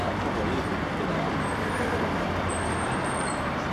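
Steady traffic noise echoing under an elevated expressway, mixed with the voices of a spectator crowd.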